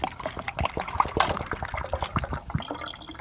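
Water draining from a Keurig coffee maker's reservoir down into the brewer, a quick irregular run of gurgles and drips.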